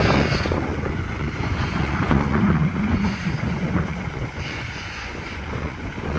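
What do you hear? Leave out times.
Heavy dump truck's diesel engine running steadily, with wind rumbling on the microphone.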